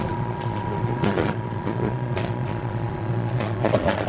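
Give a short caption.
Microwave oven running with a steady hum, while a few sharp knocks and clatters come from dishes being handled as a bigger bowl is fetched.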